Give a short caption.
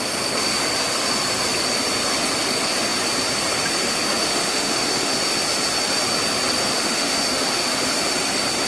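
Shallow forest stream rushing steadily over rocks and small cascades. A thin, steady high whine sits over the water throughout.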